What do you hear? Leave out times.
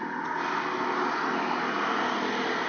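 A motor vehicle passing by.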